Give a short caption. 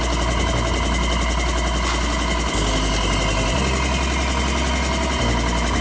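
Motorcycle tire changer machine running with a steady mechanical hum while a tire is mounted on the rim.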